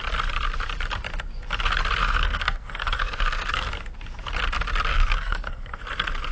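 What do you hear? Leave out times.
Steady normal-speed typing on a mechanical keyboard with Everglide Red 67g linear switches, unlubricated but fitted with switch films, under white PBT keycaps.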